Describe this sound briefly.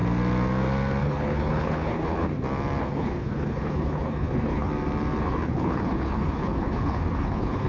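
KTM 1290 Super Duke R's V-twin engine accelerating hard at full throttle, climbing in pitch.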